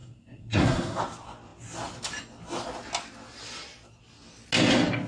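Clanks, knocks and scrapes of a garage door's metal parts being worked back into the track. The loudest is a sharp clank about four and a half seconds in.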